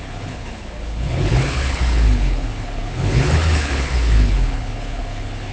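Car engine revved from idle by two blips of the throttle, each rising to about 2,400 rpm, then settling back toward idle.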